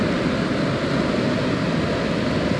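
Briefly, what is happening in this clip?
Water rushing steadily in a spring-fed trout stream.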